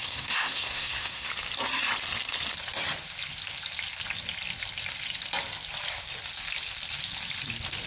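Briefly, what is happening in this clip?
Food frying and sizzling in a hot pan, a steady hiss, with a utensil stirring and now and then knocking or scraping against the pan.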